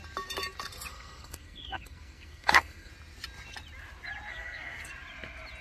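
Chickens clucking and calling while feeding, with many light taps of beaks pecking at a steel feed bowl. A sharp, louder sound comes at the start and another about two and a half seconds in, and a longer drawn-out call rises near the end.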